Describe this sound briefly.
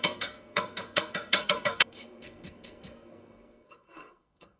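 Electric arc welding on steel.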